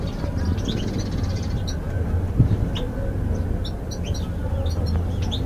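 European goldfinches chirping in short, high twittering calls that come in scattered bursts, busiest in the second half, over a low steady hum. There is a soft knock about two and a half seconds in.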